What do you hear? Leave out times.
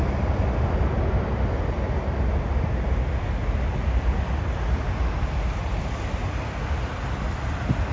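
A Boeing 777 airliner's jet engines rumbling steadily as it rolls out on the runway after landing, mixed with wind buffeting the microphone.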